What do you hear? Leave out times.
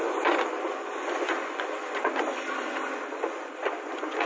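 JCB 3DX backhoe loader's diesel engine running steadily while the backhoe digs, with scattered sharp knocks and clunks from the arm and bucket.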